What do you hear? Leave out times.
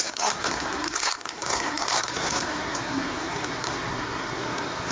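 A stack of football trading cards being handled and flipped through: irregular soft clicks and sliding rustles of card stock.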